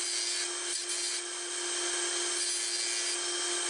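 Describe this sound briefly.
A bowl gouge cuts a spinning brown mallee burl and epoxy resin bowl blank on a wood lathe.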